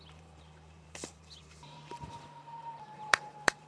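Two sharp smacks close together near the end, like hand claps, over a faint steady hum.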